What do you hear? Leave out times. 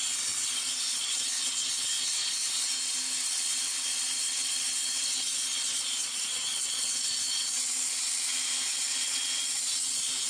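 Electric angle grinder running steadily, its abrasive disc grinding rust off a steel knife blade, with a steady motor whine under the harsh scraping of disc on metal.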